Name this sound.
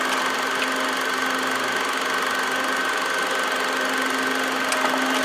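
hum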